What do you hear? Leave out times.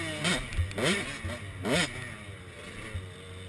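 KTM SX 105 two-stroke motocross bike engine revving up and down through the gears under hard riding, its pitch rising and falling again and again. Wind buffets the helmet microphone in frequent gusts.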